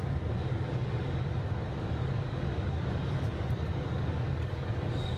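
Steady flight-deck noise of an Airbus A320 on approach: a constant low rumble of airflow and engines, even in loudness throughout.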